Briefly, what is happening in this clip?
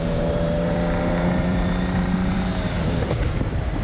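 BMW K1600GTL's inline-six engine pulling under load, its note climbing and dropping back at gear changes several times, with heavy wind buffeting on the microphone from riding at speed.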